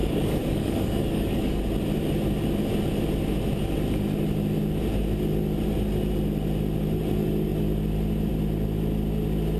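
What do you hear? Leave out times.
Cessna 172R's four-cylinder piston engine and propeller droning steadily, heard inside the cabin.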